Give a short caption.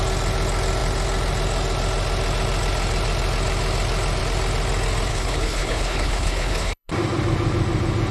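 Scania R 450 truck's 13-litre inline-six diesel idling steadily, heard close to the open engine bay.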